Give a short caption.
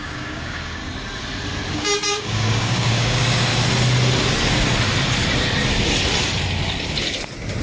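Lorries' diesel engines running and pulling past, engine pitch stepping up and down, with abrupt breaks where one take changes to the next.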